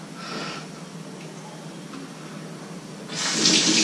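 Kitchen tap turned on near the end, water running steadily into the sink after a few seconds of faint hiss.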